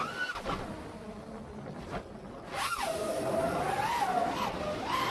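Brushless motors and propellers of a 5-inch FPV freestyle quadcopter (Hypetrain 2306 2450KV motors) whining, heard from a camera mounted on the quad. The pitch holds steady, then climbs sharply and falls back three times as the throttle is punched and released.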